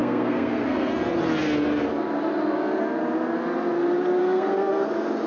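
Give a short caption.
Endurance-racing superbike engines running at speed on the circuit, their pitch rising and falling as they are ridden through the gears.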